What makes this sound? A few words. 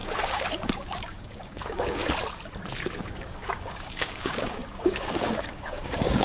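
wading footsteps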